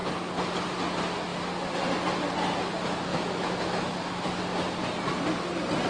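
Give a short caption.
Steady rush of circulating water in a stingray touch pool, with a low steady hum underneath.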